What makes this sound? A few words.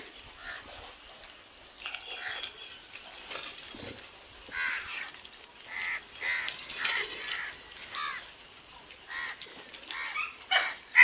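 crow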